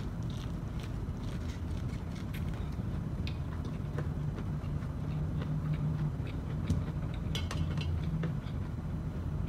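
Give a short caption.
Biting and chewing kernels off a cooked corn on the cob: faint, irregular small crisp clicks and crunches.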